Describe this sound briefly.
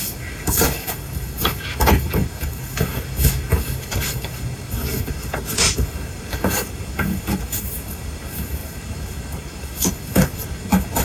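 Jigsaw puzzle pieces being handled.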